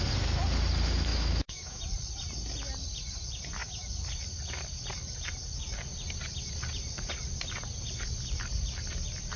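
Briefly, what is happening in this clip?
Insects chirring steadily in a rural outdoor setting over a low rumble.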